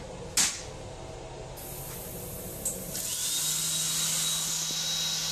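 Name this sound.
toilet flush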